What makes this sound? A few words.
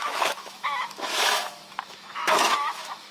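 broom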